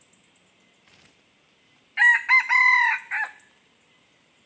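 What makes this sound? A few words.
rooster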